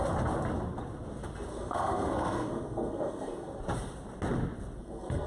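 Bowling pins clattering as they are knocked down, one crash at the start and another about two seconds in, each dying away over about a second. A sharp single thud of a bowling ball comes a little past four seconds in.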